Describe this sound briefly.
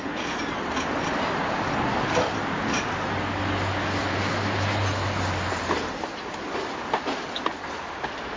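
Tatra trams running on street and loop track.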